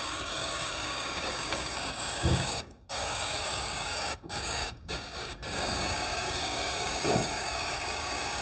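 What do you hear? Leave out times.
Aerosol can of black rock guard coating spraying into a car's wheel well: a steady hiss in long sprays broken by several short pauses.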